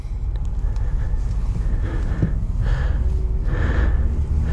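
Ford F-150 pickup running and driving off, heard from inside the cab: a steady low rumble of engine and road noise.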